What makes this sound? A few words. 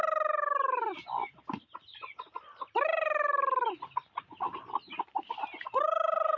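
chicken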